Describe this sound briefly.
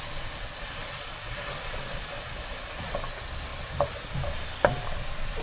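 Diced onion, celery and carrot sizzling steadily in a ceramic-coated frying pan as a wooden spoon stirs them.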